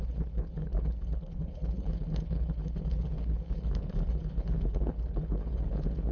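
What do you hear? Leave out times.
Bicycle riding over a white gravel road: the tyres crackle and crunch on loose gravel with many small clicks and knocks, over a steady low rumble of wind on the microphone.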